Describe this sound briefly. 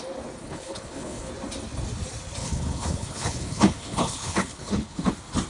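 GWR 4575 class small prairie tank locomotive No. 5542 pulling away under steam.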